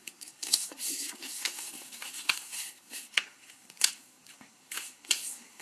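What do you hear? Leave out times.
A square sheet of paper being folded by hand.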